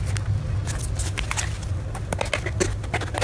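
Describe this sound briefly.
Cardboard pieces being handled and fitted by hand.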